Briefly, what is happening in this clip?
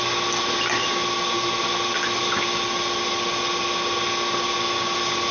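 Steady faint hum with a handful of soft, scattered clicks from small metal parts being handled while the cover of a carburetor-mounted vacuum fuel pump is taken off.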